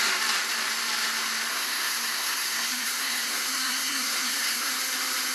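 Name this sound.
blender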